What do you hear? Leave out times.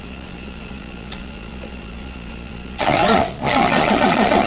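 A steady low hum with a few light clicks.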